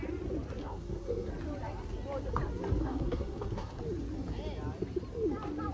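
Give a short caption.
A flock of domestic pigeons cooing, many calls overlapping continuously, with voices in the background.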